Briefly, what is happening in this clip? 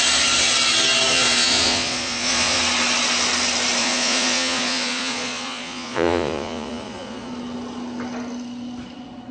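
Handheld angle grinder grinding the steel of a vehicle frame.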